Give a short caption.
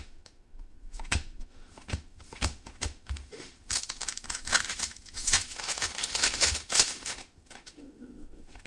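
Foil trading-card pack wrappers being torn open and crinkled, in several separate bouts of tearing and rustling. Between the bouts, short clicks and slides of cards being handled.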